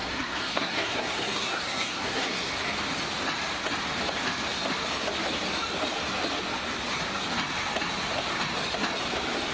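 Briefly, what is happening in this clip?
A freight train of gondola cars rolling steadily past, its wheels clattering over the rail joints.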